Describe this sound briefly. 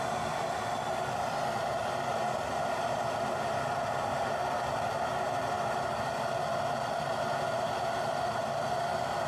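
MAP gas hand torch burning with a steady hiss as its flame heats a copper pipe joint while solder is fed in.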